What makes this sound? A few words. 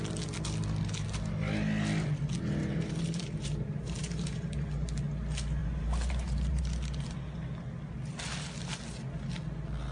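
plastic bag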